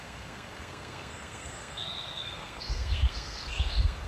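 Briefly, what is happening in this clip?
Open-air background hiss with small birds calling in short, high notes.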